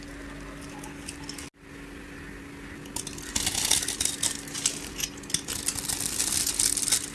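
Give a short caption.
Knife blade cutting through dry bar soap.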